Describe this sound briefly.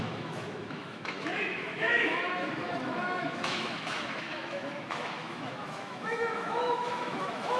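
Ice hockey rink sound: spectators' voices and calls throughout, with scattered sharp knocks of puck and sticks against the boards.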